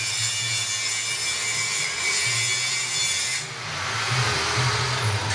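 Kerupuk slicing machine running, its spinning circular blade cutting through logs of fish-cracker dough with a steady hiss over the motor's hum. The hiss dips briefly about three and a half seconds in, and a few sharp clicks come near the end.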